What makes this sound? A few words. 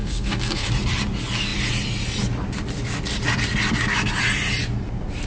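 food preparation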